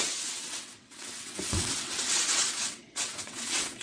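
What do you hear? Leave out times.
Aluminium foil crinkling and rustling as a sheet is laid into a metal baking sheet and smoothed down by hand, with a few light knocks against the pan.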